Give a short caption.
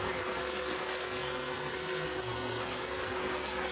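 Metal spinning lathe turning a large sheet-metal disc while a long hand-held spinning bar is levered against it. The result is a loud, steady rushing noise with a constant two-note hum.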